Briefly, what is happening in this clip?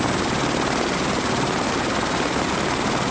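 Airbus AS350 Écureuil turbine helicopter running on the ground with its rotor turning: a steady, loud rush of rotor and engine noise with a thin high turbine whine and a low hum.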